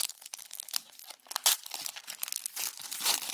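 A Pokémon TCG Cosmic Eclipse booster pack's foil wrapper crinkled and torn open by hand: a dense, unbroken run of sharp crackles.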